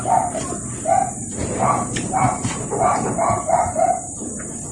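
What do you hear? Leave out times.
Chickens calling in a series of short, repeated clucks, over a steady high hiss.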